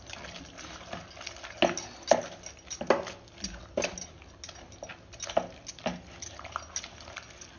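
Wooden churner (mathu) mashing cooked amaranth greens in a pressure-cooker pot: irregular wet knocks and clinks against the pot, a few each second.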